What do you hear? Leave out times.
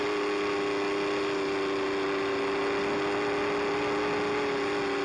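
FPV quadcopter's electric motors and propellers whining steadily in flight, heard close from the on-board camera. Two close tones hold level, with the pitch shifting slightly now and then.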